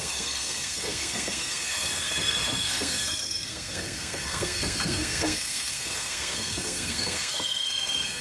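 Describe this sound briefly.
Freight train cars rolling past with a rumble and some clicking, and several brief high-pitched wheel squeals.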